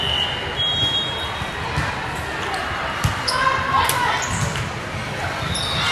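Volleyball being played in a large, echoing gym. A short, high whistle sounds twice near the start, then the ball is struck with sharp smacks about two and a half and three and a half seconds in, over steady background chatter from the hall.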